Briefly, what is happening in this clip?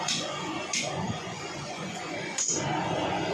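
Three sharp chops of a butcher's cleaver cutting goat legs against a wooden chopping block.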